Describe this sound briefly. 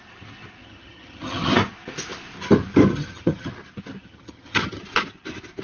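Scattered knocks and clicks of boards and tools being handled.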